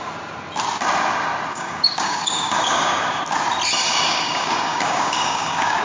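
One-wall handball rally: a string of sharp smacks as the rubber ball is slapped by hand and hits the wall and floor, with short high sneaker squeaks on the court floor as the players lunge.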